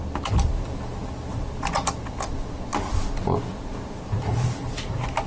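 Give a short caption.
Typing on a computer keyboard: irregular single keystrokes.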